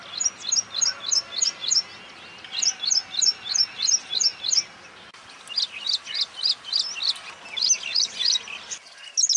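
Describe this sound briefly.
Ashy prinia singing.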